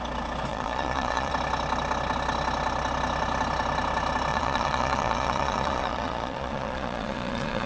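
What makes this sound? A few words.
truck engine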